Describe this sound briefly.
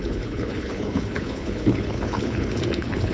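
A saucepan of eggs at a rolling boil, the water bubbling steadily with many small pops.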